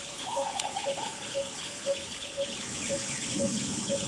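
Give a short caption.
Birds calling.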